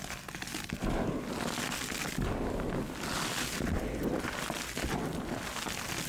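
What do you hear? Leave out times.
Pressed gym chalk crumbling and crunching in bare hands, with loose chalk powder sifting and spilling.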